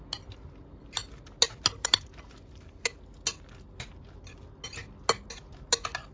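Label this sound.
spoon and bowl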